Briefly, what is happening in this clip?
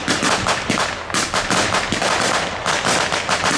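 Blank-firing WWII rifles and machine guns.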